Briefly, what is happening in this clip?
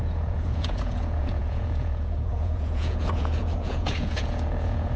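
A boat engine idles steadily, a continuous low hum. Over it come a dozen or so scattered sharp knocks and slaps as mullet are dropped and flop in a fish box.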